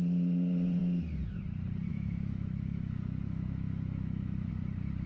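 Triumph Street Triple's inline three-cylinder engine running under way, holding steady revs and then easing off about a second in as the revs drop, then running on at low revs.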